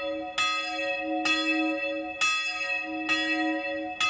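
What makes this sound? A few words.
church bell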